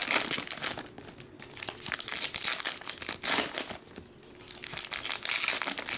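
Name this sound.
card pack wrapper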